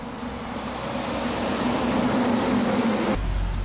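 Heavy rain pouring down, mixed with the hiss of traffic on the wet road, growing steadily louder and then cutting off suddenly near the end.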